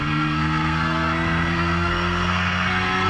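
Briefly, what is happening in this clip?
2004 Suzuki GSX-R600's inline-four engine through a Werx aftermarket exhaust, heard onboard at track pace.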